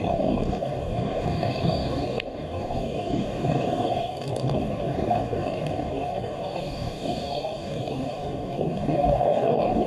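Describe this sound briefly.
Scuba breathing heard underwater through a camera housing: a muffled bubbling rush of exhaled air that swells and eases.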